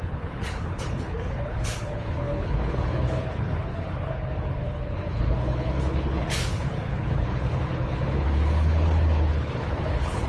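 Cabin noise inside a 2000 Neoplan AN440A diesel transit bus under way: a steady low engine drone with road noise and a faint whine that rises in pitch about a second in. There are scattered rattles and clicks and a brief hiss about halfway through, and the low drone swells louder twice in the second half.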